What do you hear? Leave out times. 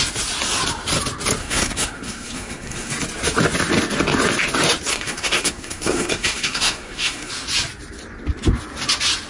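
Hands handling a plastic lacquer tub, prying and peeling its lid open.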